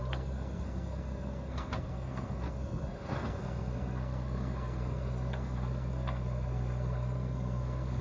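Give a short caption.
JCB 3DX backhoe loader's diesel engine running steadily under load while the backhoe swings, digs and dumps soil, with occasional sharp knocks and clanks from the working arm and bucket.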